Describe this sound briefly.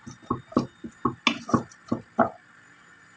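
Wooden spatula stirring and tossing fettuccine in a saucepan.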